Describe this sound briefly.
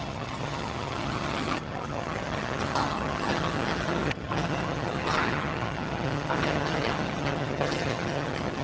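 Steady outdoor street ambience.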